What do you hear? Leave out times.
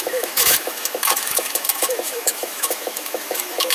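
Scattered clicks, taps and plastic rattles of hands pulling out the old wiring harness and parts of a microwave oven.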